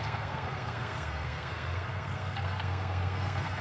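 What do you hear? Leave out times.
Cat D5K2 low-ground-pressure bulldozer's diesel engine running steadily under load as the machine pushes dirt and climbs the pile, with the clatter of its steel tracks.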